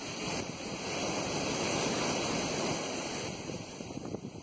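Ocean surf breaking and washing up a sandy beach, swelling about a second in and easing off near the end, with wind buffeting the microphone.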